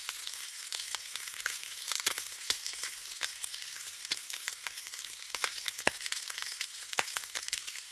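Steady crackling hiss, full of irregular sharp pops and clicks, the kind of crackle heard from frying or static.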